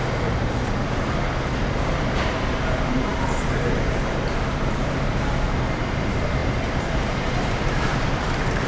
Soundscapes > Indoors
UnionStation TrainStationGateAmbience Quiet
Recording of Terminal Ambience taken at Union Station Train Terminal on 12-25-2023. recorded with Zoom H5-XY mic